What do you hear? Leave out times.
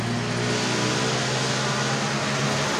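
A motor vehicle engine running amid road traffic noise, its hum drifting a little in pitch.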